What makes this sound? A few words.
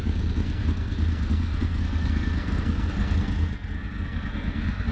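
motorcycle exhaust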